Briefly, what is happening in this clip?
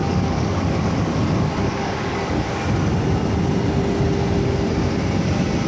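CNC diamond edge-grinding machine for car glass running its cycle: a steady spindle whine over a loud, even grinding and machinery noise.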